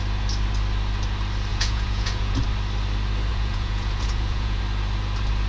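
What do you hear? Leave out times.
Steady low electrical hum with background hiss, and a few faint clicks from computer input as numbers are typed into a calculator.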